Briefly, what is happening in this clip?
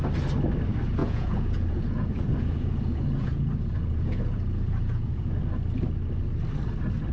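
Outboard motor running steadily, a low even drone, with a few short knocks and clatters of fishing gear being handled.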